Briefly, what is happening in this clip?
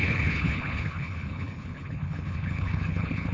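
Harley-Davidson Fat Boy's V-twin engine running as the bike is ridden.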